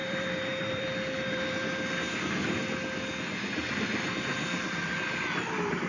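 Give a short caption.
Handheld electric paint sprayer running steadily with a high motor whine and a rushing hiss while spraying paint. Its pitch dips and breaks briefly a few times.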